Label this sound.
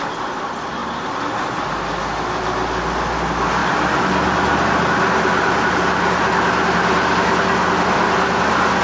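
diesel railcar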